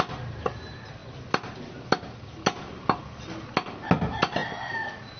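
Heavy butcher's cleaver chopping goat meat and bone on a wooden chopping block: about a dozen sharp chops, roughly two a second, in an uneven rhythm.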